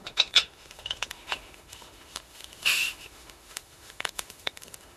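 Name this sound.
camp stove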